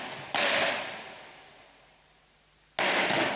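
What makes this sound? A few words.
cardboard sign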